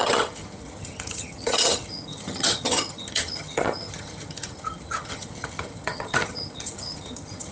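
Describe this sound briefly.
Irregular clinks and taps of glass pieces and hand tools being handled on a workbench during stained glass repair work.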